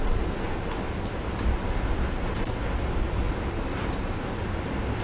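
About nine light, unevenly spaced clicks from a computer mouse and keyboard, over a steady low hum.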